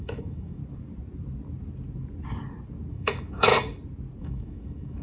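Fingers pulling apart boiled pork hock in a glass dish. There are a few soft clicks, and one louder short handling noise about three and a half seconds in.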